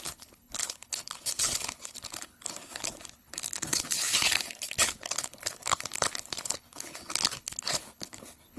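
Shiny foil wrapper of a Topps Chrome baseball card pack crinkling as it is handled and torn open. The rustling and tearing are loudest in the middle and die down near the end.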